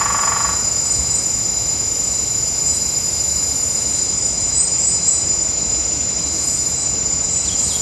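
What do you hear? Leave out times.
Steady, high-pitched shrilling of autumn crickets and other insects, with faint small bird chirps.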